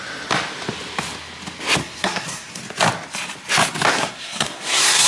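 Plastic clips of an Acer Aspire 5 laptop's bottom cover snapping loose one after another as a pry tool is worked along the seam: about a dozen sharp clicks, then a scraping rub near the end.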